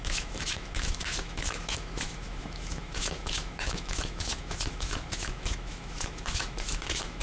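A deck of oracle cards shuffled by hand, the cards flicking and slapping against each other in many quick, irregular clicks.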